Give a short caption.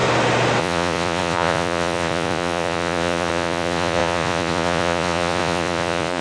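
Steady hum and hiss of a ventilation fan or air conditioning, with a constant low drone.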